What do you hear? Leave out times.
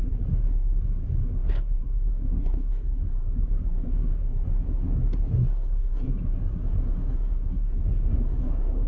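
Suzuki Swift Sport's 1.4-litre turbocharged four-cylinder engine heard from inside the cabin while driven hard.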